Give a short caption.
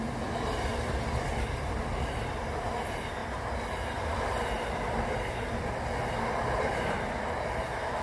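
Container freight train's wagons rolling past at speed, a steady loud rumble of steel wheels on the rails.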